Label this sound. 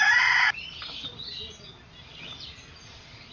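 rooster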